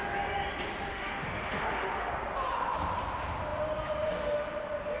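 Ice hockey play in an echoing rink: shouted calls from players or the bench, including one long drawn-out call near the end, over knocks and thuds of sticks and puck.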